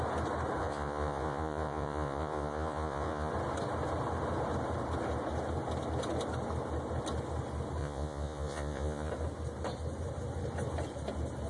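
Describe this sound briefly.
Oldsmobile 442's V8 engine heard from inside the cabin while driving.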